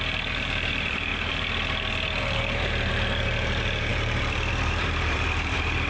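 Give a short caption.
Massey Ferguson tractor's diesel engine running steadily under load, pulling a plough through the soil.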